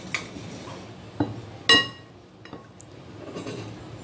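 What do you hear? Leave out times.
Metal spoon stirring a dry gram-flour and spice mix in a glass bowl: soft scraping with irregular sharp clinks of metal on glass that ring briefly.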